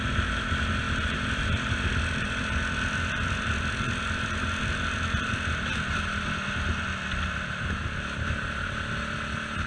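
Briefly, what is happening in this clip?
CSC RX4 motorcycle engine running as the bike is ridden, with wind rushing over the camera microphone.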